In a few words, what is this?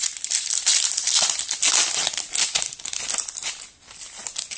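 foil wrapper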